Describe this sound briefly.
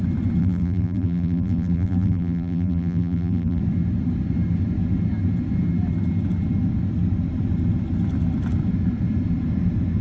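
Boeing 767-400ER's General Electric CF6-80C2 turbofans heard from the cabin over the wing.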